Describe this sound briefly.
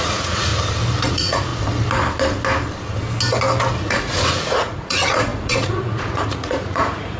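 Onions and tomato paste sizzling in a metal kadai while a spoon stirs them, scraping and clicking against the pan.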